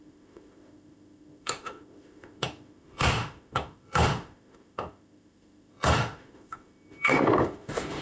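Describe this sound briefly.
A sealed ball bearing being tapped into a cast iron washing machine bearing holder with a mallet: a dozen or so sharp metallic knocks at uneven intervals.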